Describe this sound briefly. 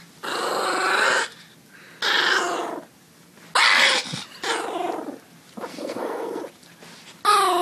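Yorkshire terrier growling in play in a run of separate bursts, some long and steady, a few short and loud.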